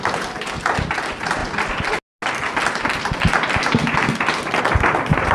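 Audience applauding: a dense patter of many hands clapping, which cuts out completely for a moment about halfway through.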